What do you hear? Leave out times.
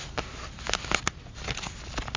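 Fingertips rubbing and pressing the paper pages of a traveler's notebook, with stickers and washi tape crinkling and the paper rustling.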